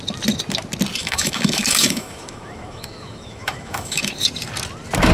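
Small metallic clicks and rattles of a five-pin door lock being picked, with the handle jiggling, in two bursts. A heavy low thud near the end.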